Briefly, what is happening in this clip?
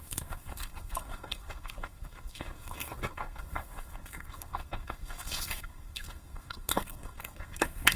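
Close-miked chewing and mouth sounds of someone eating biryani by hand, a dense run of short clicks.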